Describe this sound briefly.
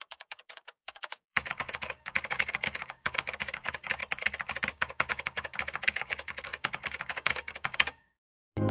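Typing on a computer keyboard.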